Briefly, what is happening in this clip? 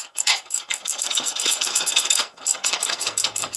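Metal parts clinking as a bolt is fitted into the frame's suspension mount.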